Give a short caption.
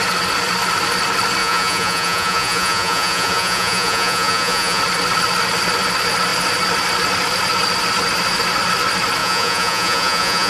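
Atlas 618 lathe running steadily, its spindle turning an aluminium bar.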